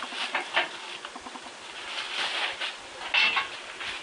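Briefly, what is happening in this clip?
Metal tools and parts being handled by hand: scattered clinks and rattles.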